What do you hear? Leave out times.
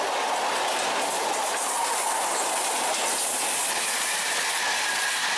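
Freight train passing close by.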